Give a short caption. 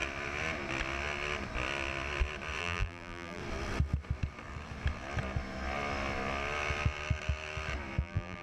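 Honda CRF450R's single-cylinder four-stroke engine, heard from onboard the bike, revving up and down continuously as it is ridden over rough dirt, with frequent knocks and rattles from the bike over bumps.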